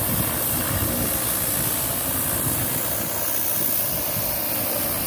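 High-pressure water jet hissing steadily as it blasts marine growth off a boat's hull, over the steady running of a motor.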